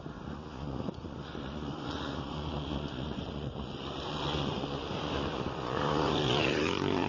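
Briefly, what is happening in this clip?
Wind rushing over the microphone of a moving bicycle, with a motorcycle tricycle's engine coming up from behind and getting louder.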